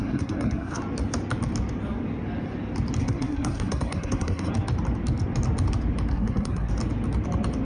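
Rapid, irregular clicks of keys being typed on a keyboard as an email address is entered.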